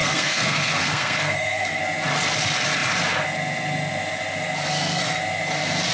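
Small electric motor running steadily with a spinning roller used as a maize sheller, and bursts of harsh scraping noise each time a corn cob is pressed against the roller and its kernels are stripped off, four times.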